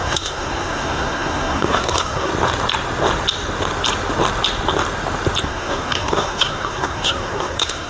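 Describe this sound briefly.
Close-miked chewing of crunchy green papaya salad.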